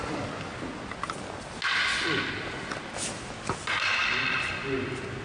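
Paired wooden bokken practice. A loud kiai shout comes about one and a half seconds in. Near the end the two wooden swords meet with a single sharp clack, followed at once by a second loud shout, all in a large, echoing hall.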